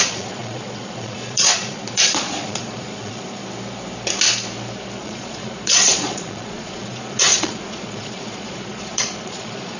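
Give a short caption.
Metal ladle and fork clanking against the side of a large metal cooking pot while noodles are tossed and stirred.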